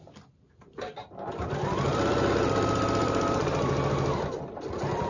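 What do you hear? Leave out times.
Janome Skyline S7 sewing machine topstitching through vinyl in three runs.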